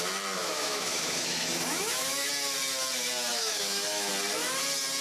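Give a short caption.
Small handheld right-angle disc grinder grinding away the wood reinforcement of a fibreglass boat seat base: a high whine whose pitch sags and recovers as the disc bites and eases.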